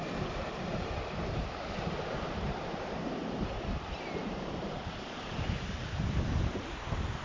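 Shallow seawater washing and sloshing as someone wades through it, with gusts of wind buffeting the microphone.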